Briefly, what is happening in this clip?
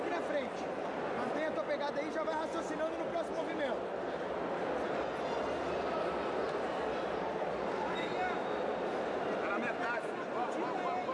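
A crowd of many overlapping voices shouting and talking in a large hall, loud and steady throughout.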